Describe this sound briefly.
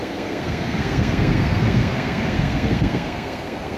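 Surf breaking and washing up a sandy beach, with wind buffeting the microphone.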